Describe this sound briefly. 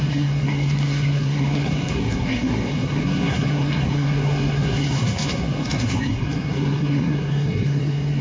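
Alishan Forest Railway diesel-hauled train running past on narrow-gauge track.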